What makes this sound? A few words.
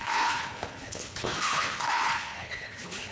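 pickleball paddle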